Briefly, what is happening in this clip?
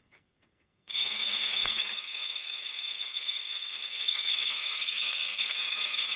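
Spin-type game feeder going off.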